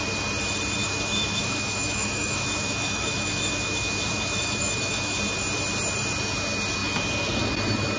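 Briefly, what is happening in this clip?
Podiatry nail drill running steadily with a constant high whine, grinding down a thickened ram's-horn toenail (onychogryphosis).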